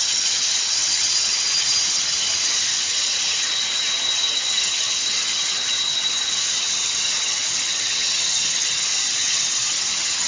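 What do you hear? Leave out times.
Steel wheels of double-stack intermodal well cars squealing and hissing against the rail as they roll through a curve: a loud, continuous high-pitched screech with several thin tones that waver slightly.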